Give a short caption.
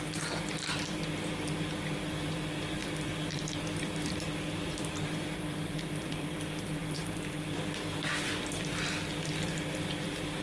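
Hands handling a raw marinated whole chicken and pushing toothpicks through it to close the stuffing.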